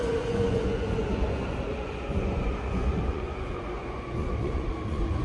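Seoul Subway Line 2 electric train's traction motors whining, the whine slowly falling in pitch over a low rumble as the train slows.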